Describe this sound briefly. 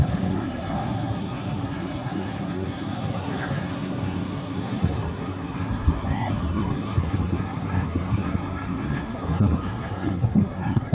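Komatsu hydraulic excavator's diesel engine running steadily while it lowers a concrete sheet pile slung from its bucket.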